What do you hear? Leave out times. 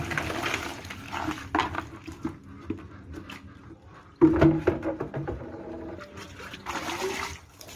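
Water sloshing and splashing in irregular bursts as live fish are handled in a bucket of water and tipped from a plastic basin into a plastic basket, the water pouring off.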